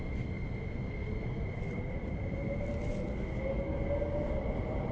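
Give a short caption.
Inside a trailer car of an MTR SP1900 electric multiple unit as it gathers speed, with running rumble from wheels and track. The IGBT-VVVF traction inverter gives a steady high whine, while a lower motor whine rises slowly in pitch.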